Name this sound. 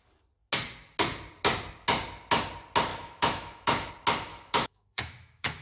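hammer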